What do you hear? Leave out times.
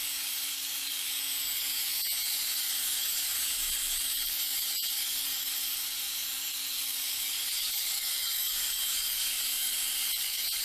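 Power drill driving a 3M headlight-restoration pad against a plastic motorcycle windscreen.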